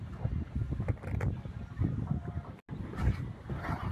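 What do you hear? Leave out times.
Strong wind buffeting the microphone: a constant low rumble that rises and falls in gusts. Over it come occasional scrapes and taps of a steel trowel spreading mortar and of concrete blocks being laid.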